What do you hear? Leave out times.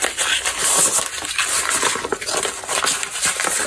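Sheet of paper rustling and creasing as it is folded into thirds by hand and pressed flat, in faint irregular rustles.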